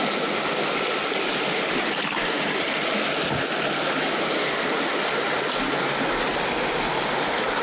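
Creek water running over shallow riffles as a steady, even rush, with a couple of faint clicks.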